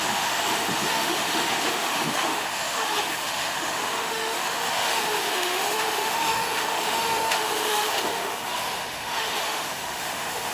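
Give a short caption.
Thomas 133 skid-steer loader's engine running steadily as the machine drives and works.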